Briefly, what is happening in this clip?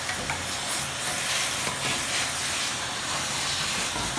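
Household vacuum cleaner running steadily, its crevice nozzle sucking dirt and debris out of the bottom of a box fan's housing.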